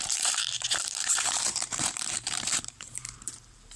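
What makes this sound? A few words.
foil wrapper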